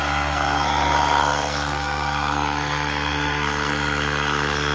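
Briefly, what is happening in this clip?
Light knocks of the MDF camping box lid being handled.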